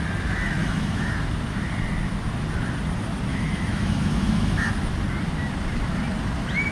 a sunny afternoon in ambang botanic, some birds, some cars, some wind